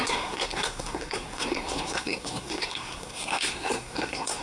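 Close-up eating sounds: a bite into a lettuce wrap, then chewing with irregular crisp crunches and wet mouth clicks, a few louder crunches about three and a half seconds in.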